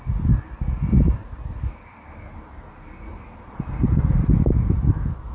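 Low, irregular rumbling noise on the microphone in two spells, one near the start and a louder one near the end.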